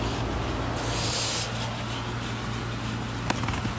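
Car engine idling with a steady low hum, heard from the open car. About half a second in there is a brief rustle as something is set down, and a sharp click near the end.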